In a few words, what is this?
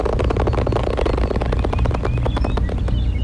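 belt handling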